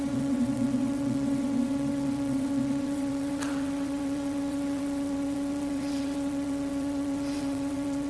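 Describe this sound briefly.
Choir softly humming one sustained drone note, held steady.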